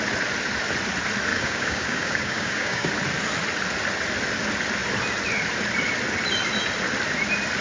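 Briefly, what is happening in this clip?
A stream running steadily, with a few short bird chirps.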